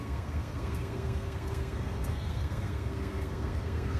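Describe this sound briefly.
Steady low rumble of street traffic with a constant hum over it and a few faint clicks.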